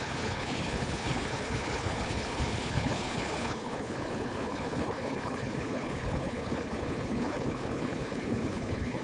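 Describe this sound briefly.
Ocean surf breaking and washing up a sandy beach, a steady rushing noise that swells a little now and then.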